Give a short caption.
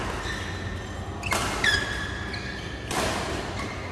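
Badminton rally in a large reverberant hall.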